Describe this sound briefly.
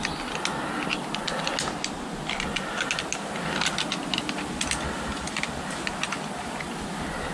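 Scattered sharp clicks and clacks of rope-climbing hardware, a rope grab and its carabiner, being handled on a rope tied around a tree.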